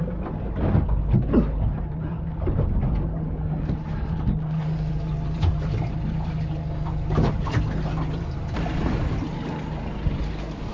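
Small boat's outboard motor idling with a low, steady hum. Irregular knocks and thumps sound over it.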